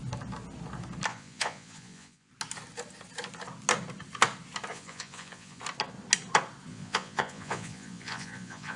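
Screwdriver taking out the small mounting screws of an audio interface's power supply board: a scattering of faint, irregular metal clicks and ticks.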